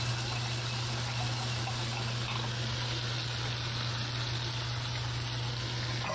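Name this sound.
wok sizzling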